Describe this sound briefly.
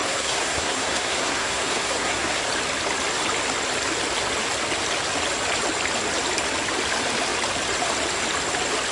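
Shallow stream running over small rocks and stones, a steady, even rush of water.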